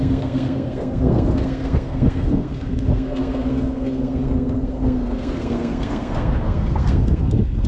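Sea wind buffeting the microphone, with knocks and rustles from handling the rod and camera, and a steady low hum for several seconds after a short cut.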